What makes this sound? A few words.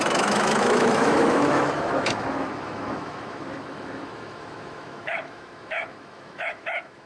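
dog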